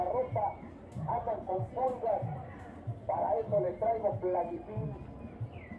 Centro, Ciudad de México, D.F., Mexico - Lice Medication
Street vendor selling lice medication